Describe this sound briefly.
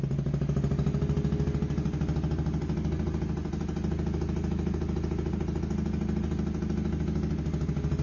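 Motorcycle engine idling through a homemade muffler made of 3-inch PVC pipe on a racing slip-on exhaust: a steady, low, pulsing exhaust note.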